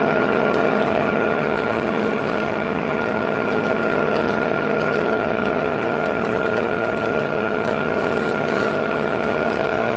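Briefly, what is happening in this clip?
Quadcopter camera drone's propellers humming steadily, the pitch gliding up and down a few times as it changes speed.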